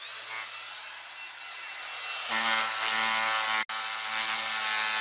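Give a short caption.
Angle grinder with a sanding disc running steadily while it grinds paint off a plastic car bumper.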